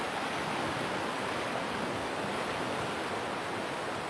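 Steady rushing of a swollen, fast-flowing flood river.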